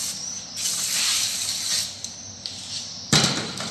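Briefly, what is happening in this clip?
Aerosol brake cleaner hissing from the can in two sprays over a brake disc and caliper.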